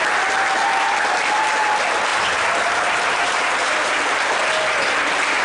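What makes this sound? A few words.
applause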